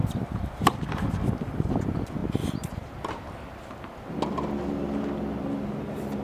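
Tennis ball struck by racquets and bouncing on a hard court: a few sharp pops spaced out through a rally, one at the start and one at the end. A low steady hum of several tones comes in about four seconds in.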